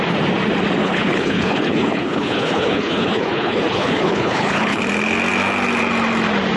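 Steady wind rushing over the microphone, mixed with the wash of surf on the beach. A faint pitched sound rises and falls briefly about four and a half seconds in.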